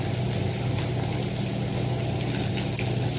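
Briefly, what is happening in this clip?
Jala appam batter cooking in ghee on a hot dosa tawa: faint sizzling with scattered tiny crackles, over a steady low hum.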